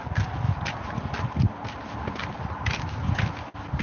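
Footsteps on a dirt farm track, an irregular run of low thuds and small crunches as the person walks.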